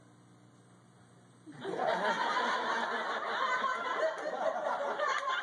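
A small club audience bursts into laughter about one and a half seconds in and keeps laughing loudly. Before that it is fairly quiet.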